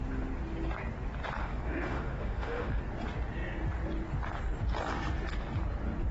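Footsteps on a dirt path, a few soft scuffs about half a second apart, over a low steady outdoor rumble, with faint distant voices.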